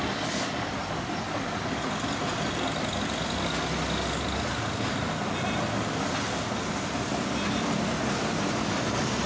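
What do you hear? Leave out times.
Steady background din of road traffic, with a low engine hum that comes and goes.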